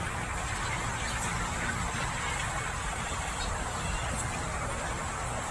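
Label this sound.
ambience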